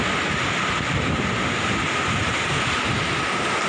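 Steady rush of a flooded river pouring over rocks below a waterfall, with wind buffeting the phone's microphone.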